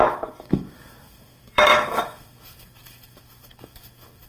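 Kitchenware knocking on a wooden worktable while pizza dough is floured and handled. There are two soft knocks in the first second, then a sharp knock with a brief ring about two seconds in, followed by faint light taps.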